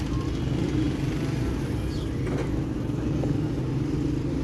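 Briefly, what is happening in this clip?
Motorcycle engine idling steadily, with only slight changes in pitch, amid slow-moving traffic, with voices around it.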